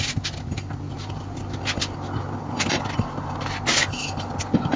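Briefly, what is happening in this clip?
Sharp knocks and clacks of a glass bottle, used as a rolling pin, being set down and rolled over pie dough on a plastic cutting board.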